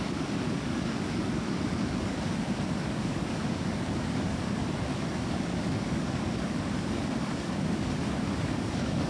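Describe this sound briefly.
River water swollen by monsoon rain rushing and churning over a low weir: a steady, deep rush of white water.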